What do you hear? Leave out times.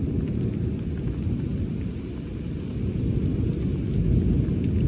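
Thunder rumbling in long, rolling peals during a thunderstorm.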